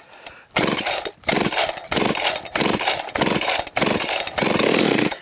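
Two-stroke chainsaw running just after a one-pull start, revved in about seven short bursts of throttle that drop back toward idle between them, then cut off about five seconds in.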